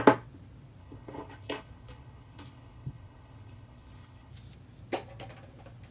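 A few sharp knocks and clatters of objects being handled right at the start, then faint scattered taps and rustles over low room tone, with one more knock about four and a half seconds in.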